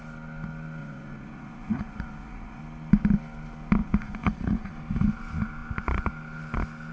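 Small outboard motor on an inflatable dinghy running at a steady pitch, with irregular knocks and thumps over the middle of the stretch.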